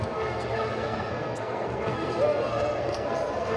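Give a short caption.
Basketball game in an arena: the ball bouncing on the hardwood court, sharp squeaks and knocks from players' shoes, and scattered crowd voices.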